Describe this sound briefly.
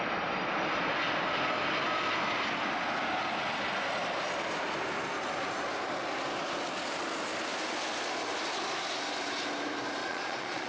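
Airbus A330-300 airliner on final approach with its landing gear down.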